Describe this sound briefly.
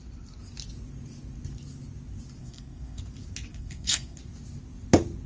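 Pastel pencil scratching on drawing paper in short strokes, with a sheet of tissue paper rustling under the hand and pencils clicking together in the other hand.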